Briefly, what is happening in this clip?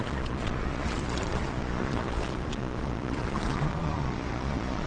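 Steady rush and roar of water from Målselvfossen, a large river waterfall with rapids.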